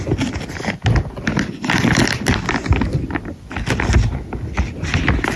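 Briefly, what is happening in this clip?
Plastic Happy Meal toy bag crinkling and rustling as it is handled and torn open, in irregular bursts of crackles.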